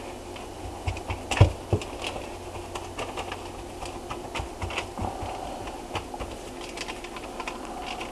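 Kitchen handling noise: irregular light clicks and taps as a plastic olive-oil bottle is handled and a paper towel is dabbed and rubbed over a pork loin on paper, the loudest click about one and a half seconds in. A steady low hum runs underneath.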